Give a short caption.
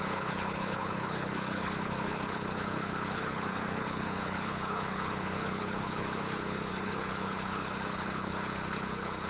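Petrol engine of a Ruris 731K motor hoe running steadily as it tills soil.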